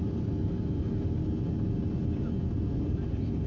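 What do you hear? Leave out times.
Jet airliner's engines running, heard from inside the cabin as the plane moves along the runway for takeoff: a loud, steady low rumble with a steady hum.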